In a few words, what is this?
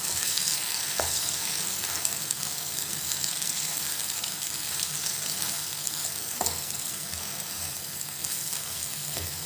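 frying food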